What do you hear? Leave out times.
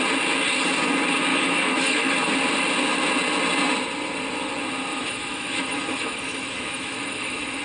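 Hallicrafters S-108 tube shortwave receiver's speaker putting out 40-metre band static and interference as the dial is tuned slowly across the band, with whistles sliding in pitch as stations are passed.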